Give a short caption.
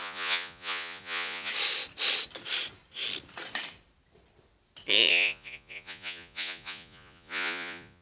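Wooden toy train pushed by hand along wooden track.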